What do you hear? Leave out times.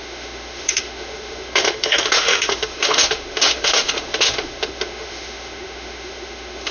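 Sharp clicks and clacks of plastic and metal as a record player's turntable platter is set down over the spindle and changer mechanism and the tone arm is handled.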